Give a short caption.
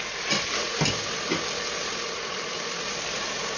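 Mooli gosht curry of radish and meat frying in an open pressure cooker, with a steady sizzle and a metal spoon now and then knocking and scraping against the pot as it is stirred.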